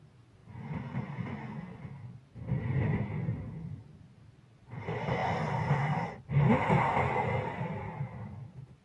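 A sleeping person breathing heavily and noisily, about four long breath sounds in a slow rhythm, each with a slight rasp but not yet a full snore.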